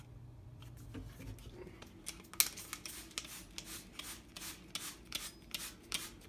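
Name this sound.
spray bottle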